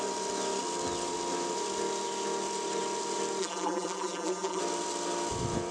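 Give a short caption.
Small DC motor of a homemade plastic-bottle vacuum cleaner running steadily with a high whine, sucking up bits of paper.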